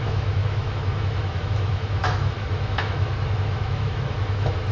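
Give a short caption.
Metal spatula stirring food in a wok.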